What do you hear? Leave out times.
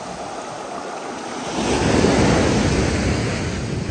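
High surf breaking on a beach.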